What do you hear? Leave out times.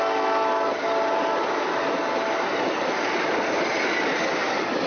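Amtrak GE P42DC locomotive's air horn sounding the grade-crossing pattern of long, long, short, long. The last long blast drops in pitch as the locomotive passes.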